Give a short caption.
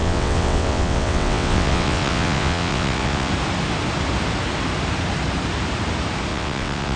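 Steady roar of large Genesee River waterfalls: water crashing continuously into the gorge.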